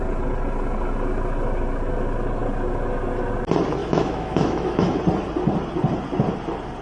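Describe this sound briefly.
Steady drone of a helicopter hovering overhead.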